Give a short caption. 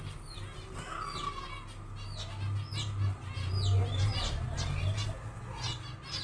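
Zebra finches calling in an aviary colony: a steady run of short, high chirps, many falling in pitch.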